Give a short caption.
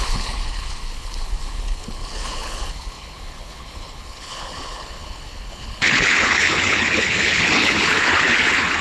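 Small waves washing on a sandy shore, with low wind noise on the microphone.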